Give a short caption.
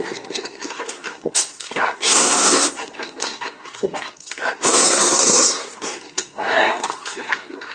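Close-up eating of spicy instant ramen.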